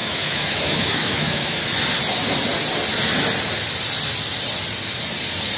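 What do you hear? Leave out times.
High-pressure washer jet spraying water onto the tarpaulin curtain side of a truck, a steady hiss.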